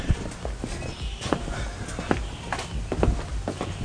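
Footsteps of a person walking, heard as a string of irregular light knocks and clicks over a low rumble.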